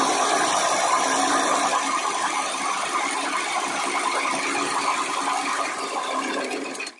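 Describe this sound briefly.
Belt-driven grinding mill on a chaff cutter, run by an electric motor, grinding material to a fine powder with a steady running noise.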